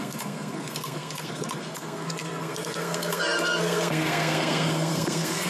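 Small electric power tool motor running steadily with a low hum, scattered clicks and ticks over it. It gets louder and rougher about three and a half seconds in.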